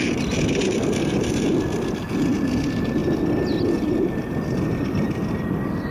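Distant Boeing 747-400 freighter's four jet engines running as it begins rolling for takeoff: a steady low rumble with a faint, steady high whine.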